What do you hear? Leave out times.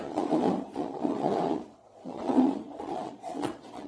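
A wooden spatula stirring and scraping thick caramel in a metal wok.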